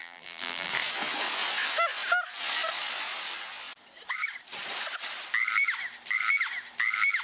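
A splash into a backyard pool: a rush of water noise for about three seconds, with a brief cry in the middle. Then a young woman's short, high "ah!" screams repeat about twice a second.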